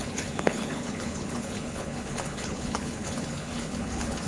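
Thick curry gravy simmering in a kadai, a soft steady bubbling, with one light click just under a second in.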